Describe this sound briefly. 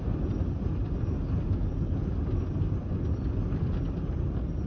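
Automatic car wash heard from inside the car.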